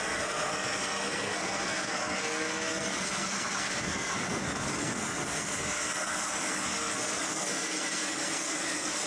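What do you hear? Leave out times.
A pack of two-stroke racing karts running on a circuit, many engines buzzing together in a steady mass. Individual engine notes rise and fall as the karts accelerate and brake through the corners.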